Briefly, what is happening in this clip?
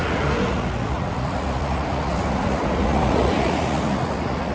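City street traffic: cars and scooters passing on the road, a steady wash of engine and tyre noise.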